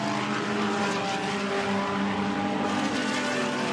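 GT3 race cars' engines running at speed on track, a steady, even engine note whose pitch drifts only slightly.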